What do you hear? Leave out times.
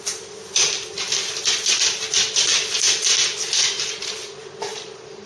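A dog's claws clicking and scrabbling on the hard kitchen floor and counter as it rears up to get at the countertop.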